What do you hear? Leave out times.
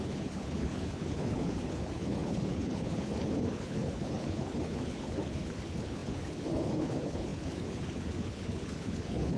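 Thunderstorm recording.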